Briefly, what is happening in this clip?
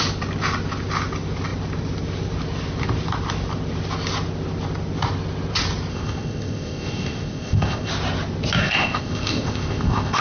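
Small plastic clicks, taps and rattles of hands and a hex driver working the screws and cover of an RC truck's plastic receiver box.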